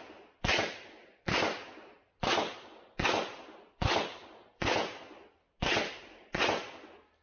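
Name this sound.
pistol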